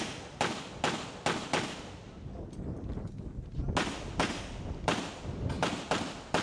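Handgun shots fired in rapid strings on a practical-shooting course of fire. About six sharp cracks come roughly two a second, then a gap of about two seconds, then about ten more a little faster, each ringing off briefly before the next.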